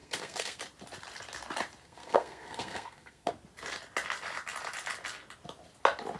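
Packaging crinkling and rustling as it is handled, with a few sharper crackles. The loudest is about six seconds in.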